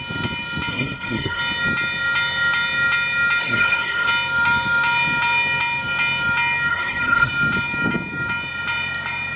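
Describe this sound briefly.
Railroad grade-crossing warning bells ringing continuously with a rapid repeating ring while the gates are down.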